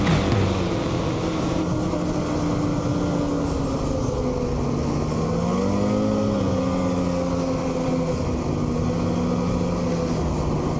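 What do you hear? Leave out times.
Two-stroke snowmobile engine running under way, a steady drone whose pitch rises and falls with the throttle.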